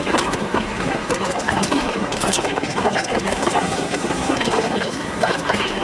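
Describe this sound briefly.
Steady hiss of food sizzling in frying pans on a gas stove, with a few light clicks and taps of plastic bento cups and boxes being handled and set down.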